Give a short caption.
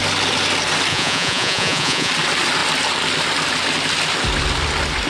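Small stream of running water, a steady rushing.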